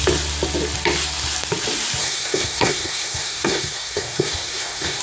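Shallots, garlic, ginger and masala paste sizzling in coconut oil in an earthenware pot, stirred with a wooden spatula that knocks and scrapes against the pot every second or so. The masala is being sautéed until its raw smell goes.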